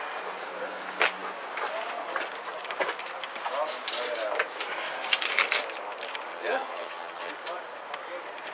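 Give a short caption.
Indistinct voices of people talking in the background, with a few sharp clicks and knocks scattered through.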